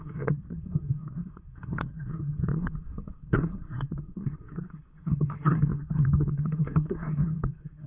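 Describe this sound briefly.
Water slapping and sloshing against a Hobie kayak's plastic hull as it rocks on the swell, with irregular knocks and splashes.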